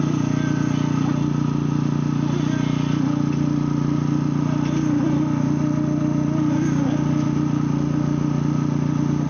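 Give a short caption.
Engine-driven concrete-pouring machinery running steadily: an even, unchanging engine drone with a strong low hum.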